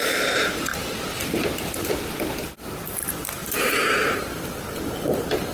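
Small scattered clicks and scrapes of a 3D-printed plastic lock pick being worked in a door lock. Two soft hisses, about half a second each, come near the start and about three and a half seconds in, and these are the loudest sounds.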